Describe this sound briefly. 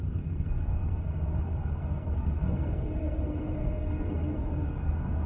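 Water sloshing against the side of a boat as a large catfish is held in the river and released, over a steady low rumble.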